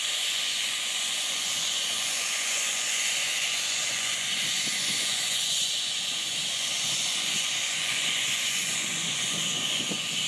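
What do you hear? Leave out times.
Cessna Citation Mustang's twin turbofan jet engines at taxi power: a loud, steady high whine and hiss.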